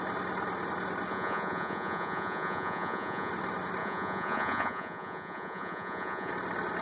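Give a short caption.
Caterpillar 933 crawler loader's diesel engine running steadily while the machine is driven with its bucket raised.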